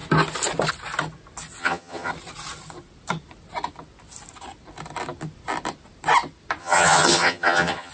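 Paper sliding and rustling on a plastic sliding paper trimmer with small clicks as the sheet is lined up. About six and a half seconds in comes one louder, short scrape as the trimmer's sliding blade is drawn along its rail through the sheet.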